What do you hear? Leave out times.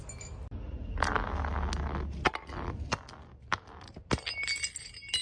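Glass bottles breaking on hard paving, with many sharp cracks and clinks of glass and shards.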